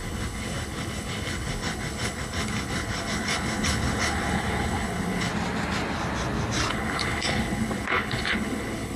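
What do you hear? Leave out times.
Caran d'Ache Neo Pastel oil pastel stick rubbed over Bristol board in many short back-and-forth strokes, laying down colour.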